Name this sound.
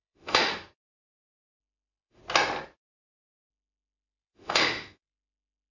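saw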